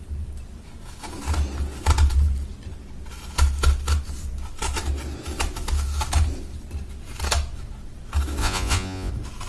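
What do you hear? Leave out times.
A kitchen knife peeling the skin off a firm yellow fruit held in the hand: many quick, crisp cutting strokes in close succession, over dull low bumps from handling.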